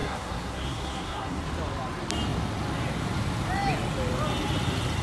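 Steady road traffic noise, a low rumble of passing vehicles, with faint voices talking in the background.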